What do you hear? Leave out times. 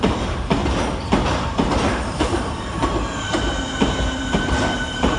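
Southeastern Class 466 and Class 465 Networker electric multiple unit running into the platform, its wheels clicking steadily over the rail joints as it passes.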